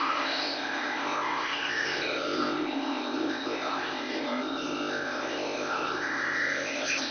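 Spindle moulder with a roller power feeder running steadily with a constant hum as a pine board is fed past the cutter.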